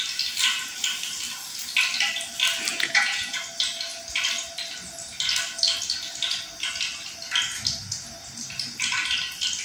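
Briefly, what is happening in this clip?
Water splashing and dripping in irregular spurts, as when water is drained off and things are rinsed at a sink. A faint steady hum runs underneath.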